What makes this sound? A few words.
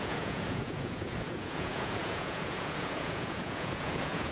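waterfall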